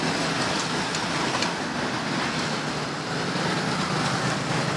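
Steady roadside traffic noise: a low engine hum under a continuous wash of noise, with a few faint clicks.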